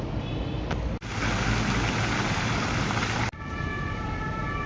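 Outdoor street noise: a steady rush of traffic and wind that cuts abruptly twice, with several steady high tones joining about three and a half seconds in.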